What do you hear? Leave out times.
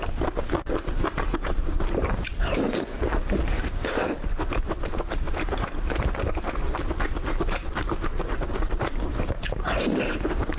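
Eating sounds close to the microphone: a dense run of crunching, clicking and scraping, with a few short louder swells.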